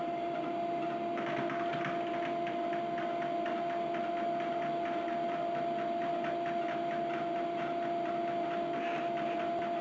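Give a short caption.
Electric treadmill running.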